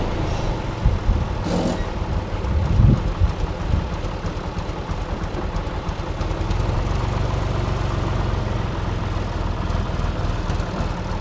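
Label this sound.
tractor engine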